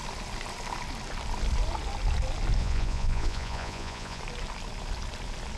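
Whole spice-marinated mujair (Mozambique tilapia) deep-frying in hot oil in a wok: a steady sizzle with fine crackling. A few low bumps come about halfway through as a wooden spatula works among the fish.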